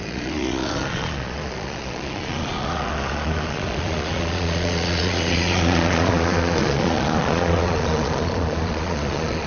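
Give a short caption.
Road traffic passing close by: cars, motorbikes and minibuses going by one after another, each swelling and fading.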